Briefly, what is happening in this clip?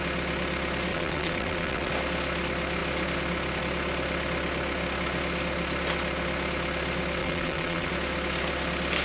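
An engine idling steadily.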